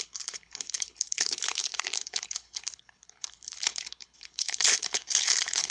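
Foil Pokémon booster pack wrapper crinkling and tearing as it is pulled open by hand: a run of sharp crackles that grows denser and louder about four and a half seconds in.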